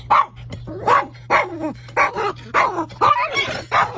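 Small dog barking and yapping repeatedly at a hen, about two short barks a second.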